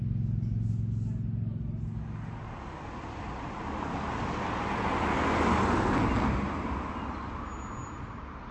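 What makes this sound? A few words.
car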